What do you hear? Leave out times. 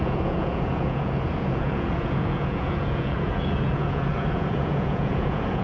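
An engine running steadily with a low hum.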